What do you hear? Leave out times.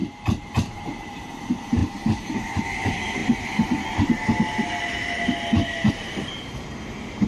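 Light-rail tram passing close by over a set of switches, its wheels knocking in an uneven run of clunks across the rail joints and crossings, with a high whine under the rumble of the pass.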